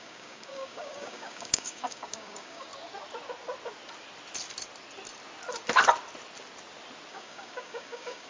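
Chickens clucking softly around a Doberman pinscher, with scattered clicks and one short, louder animal call about five and a half seconds in, as the dog lunges.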